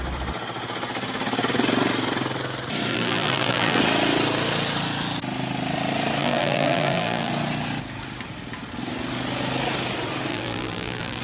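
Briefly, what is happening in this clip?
A child making a motor noise with his voice, a continuous rough 'brrr' that swells and falls, while driving a toy quad bike by hand.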